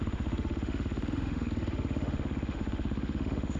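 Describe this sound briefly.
Husqvarna 450 dirt bike's single-cylinder four-stroke engine running steadily while riding singletrack. Its pitch rises and falls a little as the throttle changes.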